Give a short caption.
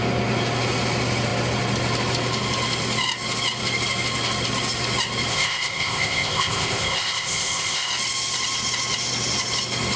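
Bandsaw running steadily with a constant motor hum, its blade cutting a kerf through a small wooden block.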